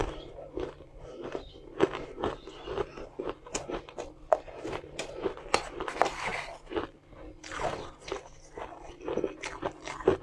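Crunching and chewing on mouthfuls of crushed ice, a rapid run of crisp crunches, with a metal spoon scooping the ice from a metal bowl.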